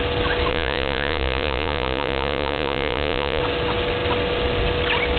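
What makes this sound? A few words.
birds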